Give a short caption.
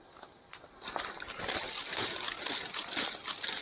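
Wood fire and grilling chicken crackling and sizzling as the embers are fanned with a bundle of leaves.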